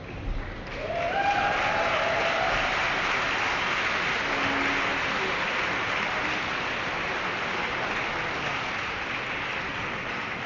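Large crowd applauding and cheering, with a few shouts. It swells up about a second in, holds steady, and begins to die down near the end.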